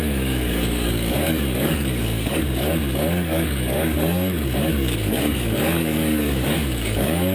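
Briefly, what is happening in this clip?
Side-by-side UTV engine running hard, revving up and down over and over.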